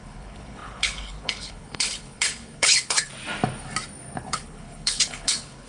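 Kitchen utensils clinking and knocking against pots and dishes in irregular strikes, with a cluster of louder knocks near the end.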